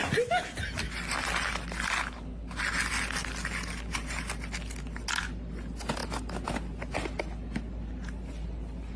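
A clear plastic cup being handled, with a few pieces of dry pet kibble rattling inside: irregular scraping and rustling, then scattered sharp clicks, over a steady low hum.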